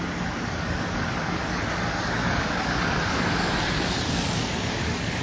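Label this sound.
traffic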